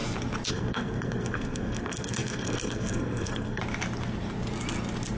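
White-bellied caique chewing and splintering a piece of yucca wood with its beak: irregular sharp cracks and crunches, the loudest about half a second and half a second in.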